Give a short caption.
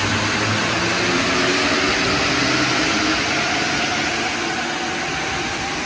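Alstom metro train pulling out of the station, its traction motors whining and rising in pitch as it gathers speed over a steady rumble of wheels.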